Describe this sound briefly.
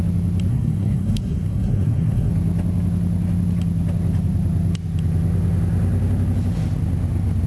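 Chevrolet 305 cubic-inch V8 pickup engine running under load as the truck is driven slowly over rough ground, heard from inside the cab, its speed rising and falling a little. Short knocks and rattles come through it from the bumpy ride.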